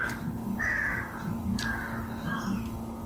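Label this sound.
crow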